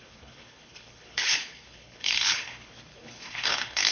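Nylon zip tie being pulled tight around a metal pipe, ratcheting through its lock in three short pulls about a second apart.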